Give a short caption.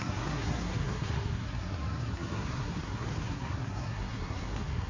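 Steady rumble of street traffic.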